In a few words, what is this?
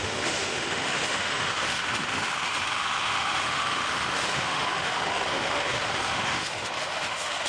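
engine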